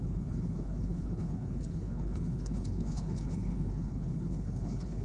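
Steady low drone inside an Airbus A330-200's economy cabin in flight: engine and airflow noise. A few faint clicks sit on top of it, with a sharper click near the end.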